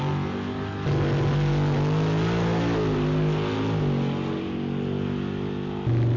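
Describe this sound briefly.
Mud drag trucks' engines revving hard at full throttle as the trucks race through a mud pit. It comes as a run of separate passes that cut one into the next, the engine pitch climbing and falling within each.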